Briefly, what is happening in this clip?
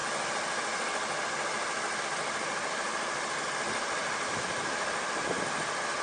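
Combine harvester running steadily, engine and threshing machinery making a constant loud noise.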